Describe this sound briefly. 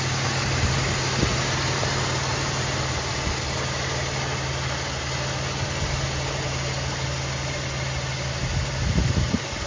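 1991 Toyota 4Runner's V6 engine idling steadily, a low even hum.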